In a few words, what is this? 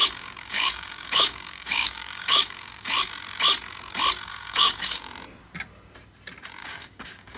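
servo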